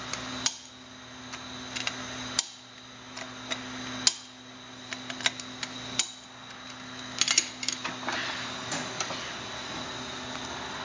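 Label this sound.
wrench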